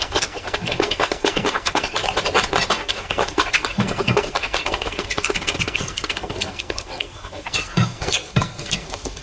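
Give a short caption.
Close-miked chewing of a mouthful of rice and curry eaten by hand, with many quick, irregular wet clicks.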